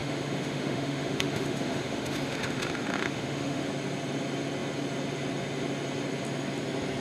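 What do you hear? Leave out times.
Steady background hum and hiss like a fan or air conditioner running.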